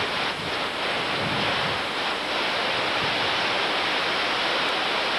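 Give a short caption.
Steady rushing of storm wind and heavy rain, with gusts now and then buffeting the microphone in low thumps.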